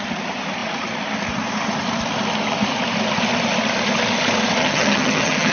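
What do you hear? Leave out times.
Water of a small stream running and splashing down over rocks.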